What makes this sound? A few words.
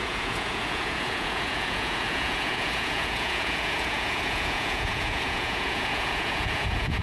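ambient noise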